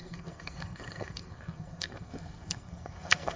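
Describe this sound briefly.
Insects droning steadily at a high pitch.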